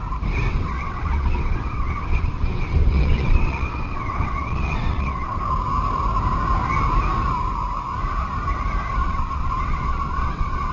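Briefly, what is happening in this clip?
Howling storm wind: a wavering high whistle over a low rumble.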